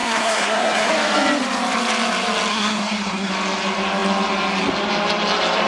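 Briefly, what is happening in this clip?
Several USAC pavement midget race cars running at speed on an oval, their engine notes overlapping and gliding up and down in pitch as they pass and come on and off the throttle.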